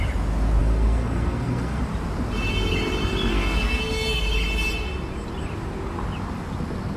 Sec., Zhongxing Rd., Wujie Township - At railroad crossing
At railroad crossing, Traffic Sound, Trains traveling through
Zoom H6 MS+ Rode NT4
Yilan County, Taiwan